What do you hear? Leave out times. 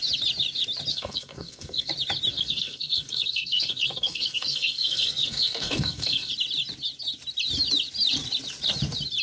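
A flock of young chicks peeping without pause, many high-pitched cheeps overlapping. Scattered light taps and a few dull thumps are mixed in.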